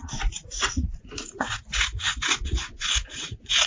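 Paper being rubbed and creased by hand on a tabletop while card sheets are trimmed: a run of short scratchy strokes, roughly three a second.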